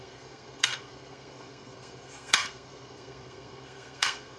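A kitchen knife paring the green skin off firm watermelon rind, giving three crisp clicks evenly spaced about a second and a half apart, the middle one loudest, over a steady background hum.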